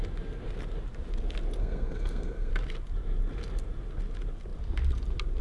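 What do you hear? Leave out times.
Footsteps, with scattered irregular crackles and clicks over a steady low rumble.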